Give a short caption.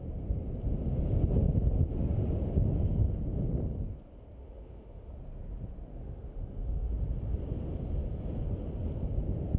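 Airflow buffeting the microphone of a camera carried by a paraglider in flight.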